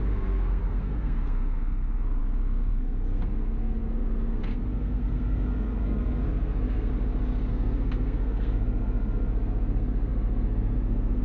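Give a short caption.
Diesel bus engine running steadily, heard from the driver's seat.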